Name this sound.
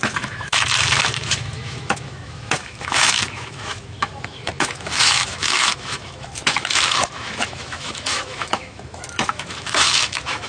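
knife chopping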